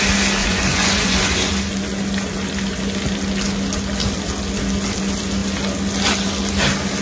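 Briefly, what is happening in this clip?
Honey barbecue sauce sizzling and bubbling around turkey wings in a cast-iron skillet, an even hiss with occasional small clicks and knocks as silicone tongs turn the pieces.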